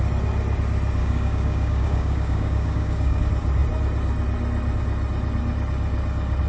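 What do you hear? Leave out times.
Sennebogen 340G telehandler's engine running with a steady low rumble as the machine drives.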